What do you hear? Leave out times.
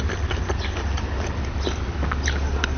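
Close-miked chewing and mouth sounds of a person eating soft stuffed grape leaves (dolma) and bread: irregular soft smacks and clicks, over a steady low hum.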